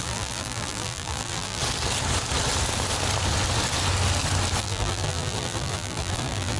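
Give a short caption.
A Traxxas TRX-4 Sport RC crawler truck driving over dry fallen leaves, its tyres crunching and rustling through them in a steady crackle.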